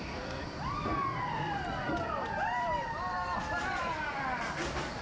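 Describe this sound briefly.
Several roller coaster riders whooping and cheering at once, in overlapping calls that rise and fall in pitch, as the train rolls into the station.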